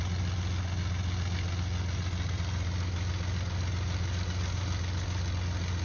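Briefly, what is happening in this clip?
A de Havilland Mosquito's Rolls-Royce Merlin V12 engines running at idle, a loud, steady deep drone.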